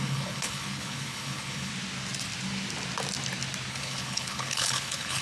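Eggs being cracked on the rim of a mixing bowl of batter: a sharp tap about three seconds in followed by brief shell crackling, then a second tight cluster of cracks near the end as the next egg breaks. A steady low hum runs underneath.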